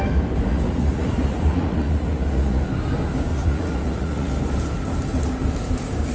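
Four-car Sagami Line local train rumbling as it pulls into the platform, a faint steady whine joining about two and a half seconds in. The last ring of the platform chime dies away at the very start.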